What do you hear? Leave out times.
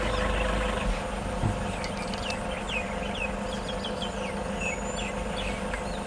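Safari vehicle's engine idling steadily.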